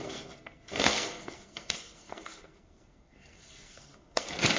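Paper sheets rustling as they are moved and shuffled, in a short burst about a second in and again near the end, with a few soft clicks between.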